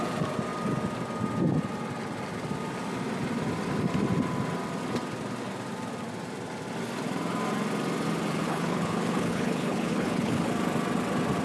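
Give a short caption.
A motor running steadily, a low hum with a faint whine that drifts slowly in pitch, and rough rumbling and knocks now and then.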